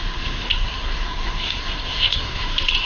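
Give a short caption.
Small irregular clicks and taps as a diecast metal toy car is handled in the fingers, its opening doors clicking and the body knocking against fingernails.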